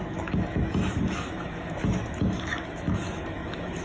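A small dog eating a snack from a person's fingers: irregular soft chewing and licking sounds, several in a row.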